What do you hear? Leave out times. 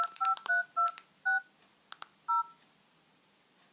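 Keypad tones of a basic mobile phone as a text message is typed: a short two-note beep with a click for each key press. The presses come in quick runs, several taps on the same key for each letter.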